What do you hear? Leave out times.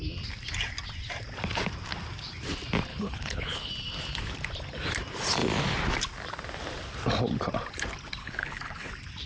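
Scattered knocks and clicks from fishing gear being handled in a canoe.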